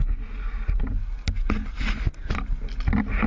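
Irregular sharp knocks and rubs of hands handling a small camera, about two a second, over a steady low rumble.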